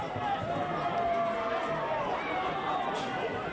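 Men's voices shouting and calling out on an open pitch, with one long drawn-out shout about half a second in.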